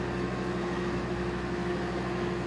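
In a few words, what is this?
diesel train engine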